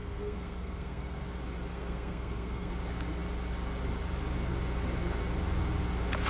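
Steady low hum of room background noise, slowly growing louder, with a couple of faint clicks.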